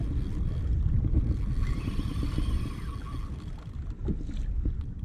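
Wind rumbling on the microphone and water sloshing against a fishing kayak's hull, with a couple of light knocks about four seconds in.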